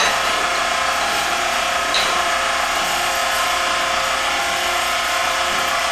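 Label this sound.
hose coupling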